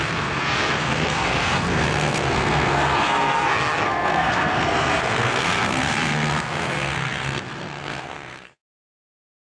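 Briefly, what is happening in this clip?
Motocross dirt bike engines running and revving on the track over steady background noise.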